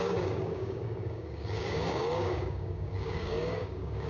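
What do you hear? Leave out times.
Several demolition-derby pickup trucks' engines revving up and down over one another as they drive and ram on the track.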